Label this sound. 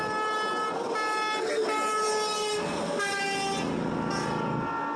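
truck horn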